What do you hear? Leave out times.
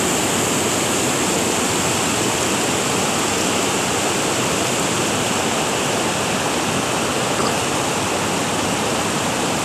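Loud, steady rush of water pouring out of a rock tunnel outlet and churning white into a reservoir.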